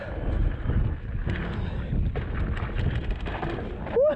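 Mountain bike riding down a rocky dirt trail: wind noise on the camera microphone over the rumble of tyres on dirt, with the bike rattling and clicking over loose rocks. Near the end a short, loud pitched sound rises and falls twice.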